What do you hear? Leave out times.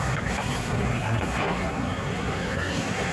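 JCB crawler excavator's diesel engine and hydraulics running steadily under load as the bucket digs into and scrapes through gravel.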